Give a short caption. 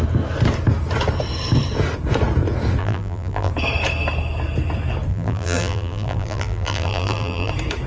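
Small irregular clicks and taps of hard plastic as fingers press and work a Cricket talking doll's cassette door, trying to seat its hinge prongs in their holes.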